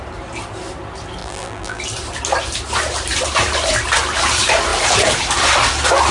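Bathwater splashing and sloshing as a Shiba Inu paddles and moves about in the tub. The splashes grow louder from about two seconds in and stop suddenly near the end.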